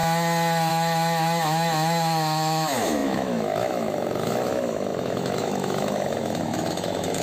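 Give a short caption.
Two-stroke chainsaw cutting a felled coconut palm trunk. Its engine note runs steady at high revs.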